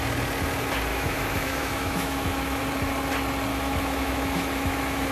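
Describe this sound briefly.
Hyundai SOHC 12-valve four-cylinder engine idling steadily.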